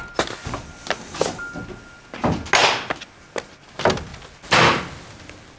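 Door slamming shut with a sharp thud that rings on for about a second. Before it come several light knocks and clicks and a noisy rush, like a door being pulled open.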